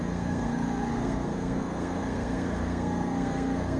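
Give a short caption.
Steady mechanical drone of a supermarket refrigeration rack's compressors running, with an even hum that does not change.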